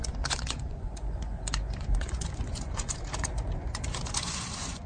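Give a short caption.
Crinkling and rustling of a plastic food wrapper.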